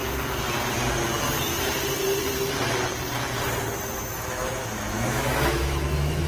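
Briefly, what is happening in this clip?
Distant hum of a quadcopter's four brushless motors (Racerstar BR2212 1000KV) spinning 10x4.7 propellers in flight. The hum holds steady.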